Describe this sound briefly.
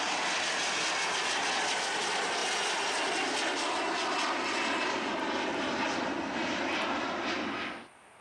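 Embraer E175 regional jet's twin GE CF34 turbofans at takeoff power, the jet noise building steadily as the aircraft rolls, lifts off and climbs away, with a high whine over the noise.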